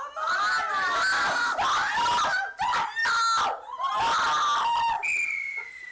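Teenage girls screaming and shouting loudly in high, sliding voices, in several loud bursts; near the end a single long high tone held, falling slightly in pitch.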